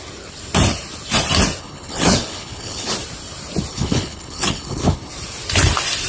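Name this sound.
hand tool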